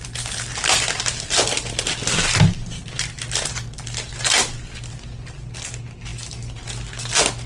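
Foil trading-card pack wrappers crinkling and tearing as packs are opened by hand, in about five short, sharp rustles over a steady low hum.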